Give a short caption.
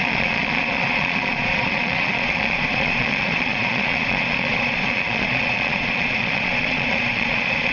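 Single-engine propeller plane in cruise flight: the engine and propeller give a loud, steady drone with rushing airflow, picked up by a microphone mounted outside on the fuselage.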